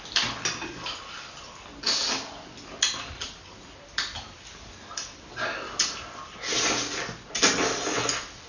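People slurping noodle soup: a string of short, wet slurps and sucking sounds as noodles and broth are drawn in.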